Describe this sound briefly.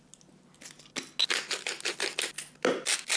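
Close-miked food sounds.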